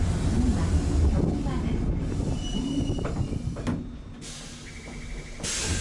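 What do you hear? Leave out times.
Keifuku Mobo 621 tram running on the rails, heard from inside the cab: a steady rumble of wheels and running gear.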